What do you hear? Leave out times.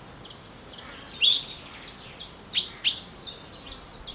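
Songbirds in woodland chirping and calling, several at once: many short high notes and trills, some sweeping sharply down in pitch, coming thick and fast.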